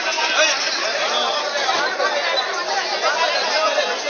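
Crowd chatter: many voices talking over one another without a break.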